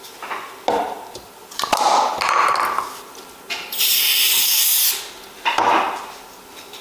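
Sharp knocks of objects being set down on a wooden workbench, then a steady aerosol spray hissing for about a second, then another knock.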